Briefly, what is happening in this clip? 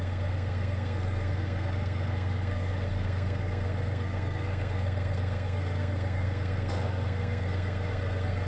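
Building ventilation system running with a loud, steady low hum and a stack of steady tones above it.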